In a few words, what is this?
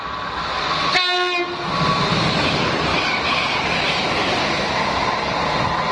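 electric train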